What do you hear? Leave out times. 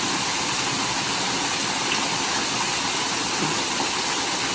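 Small waterfall pouring into a river pool: a steady rushing splash of falling water.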